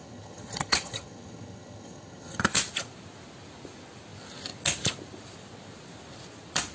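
Metal scissors snipping into a mound of slime: four crisp snips about two seconds apart, each with a few smaller clicks around it.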